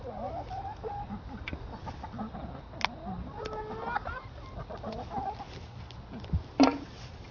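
A flock of laying hens clucking softly as they feed, with a louder call about halfway through. A few sharp clicks or knocks break in, the loudest about a second before the end.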